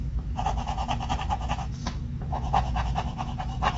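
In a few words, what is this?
chalk pencil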